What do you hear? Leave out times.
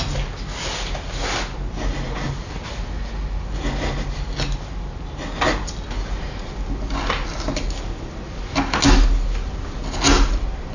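Hand carving tool cutting and shaving wood.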